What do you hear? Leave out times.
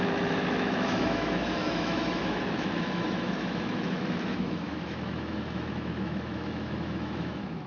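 Bobcat Toolcat utility machine's diesel engine running under load while its front attachment digs a post hole in the soil.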